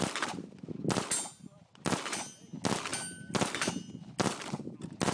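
Heckler & Koch MP5 submachine gun firing on full auto in short bursts, about seven of them, each under a second long and coming less than a second apart.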